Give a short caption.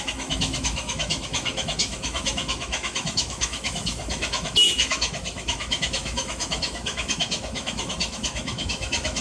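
A cargo ship's diesel engine running steadily as the ship pulls away under power, with a fast, even clatter over a low hum.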